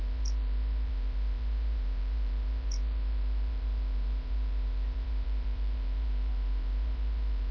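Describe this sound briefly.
Steady low electrical mains hum with fainter steady tones above it, picked up by the webcam's microphone.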